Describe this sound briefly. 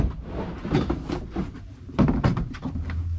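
Knocks and clatter of a hard plastic carry case being set down and handled on a pickup truck's plastic tailgate bed liner.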